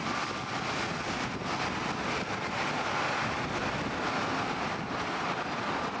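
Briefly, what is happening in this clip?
An Airbus A320-200's CFM56 jet engines running at takeoff thrust as the airliner rolls down the runway and climbs away: a steady, loud roar with a faint high whine through it.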